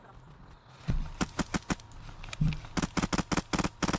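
Airsoft guns firing a quick irregular string of single shots, sharp cracks several a second, starting about a second in.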